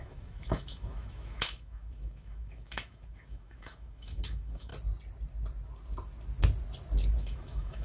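A Pomeranian gnawing a hard duck-cartilage chew treat: irregular sharp crunches and clicks of teeth on the treat, the loudest about a second in and about six seconds in.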